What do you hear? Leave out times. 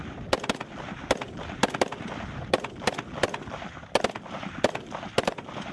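An M1 Garand in .30-06 and an M4 carbine in 5.56 firing rapidly side by side, about twenty shots in quick, uneven succession.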